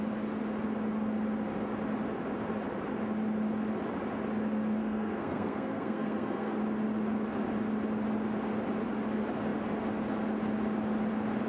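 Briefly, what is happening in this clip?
Steady rushing noise and hum of a railway station hall, with a steady low drone that drops out briefly several times.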